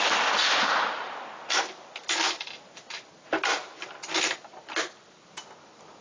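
A single rifle shot from an M96 Swedish Mauser long rifle in 6.5x55mm, with a long decaying echo. The shot is followed by the bolt being worked: a string of sharp metallic clicks and clacks as it is opened, drawn back and pushed closed.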